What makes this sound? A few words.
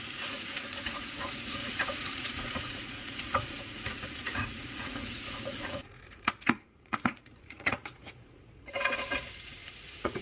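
frying vegetables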